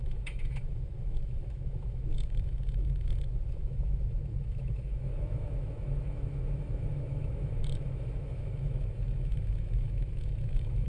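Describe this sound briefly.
Toyota Land Cruiser 80-series driving on a trail: a steady low rumble with scattered knocks and rattles.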